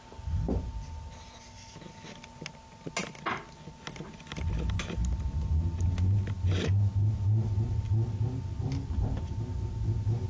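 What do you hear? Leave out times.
Whirlpool WTW7300DW top-load washer starting a rinse-and-spin cycle: a few clicks.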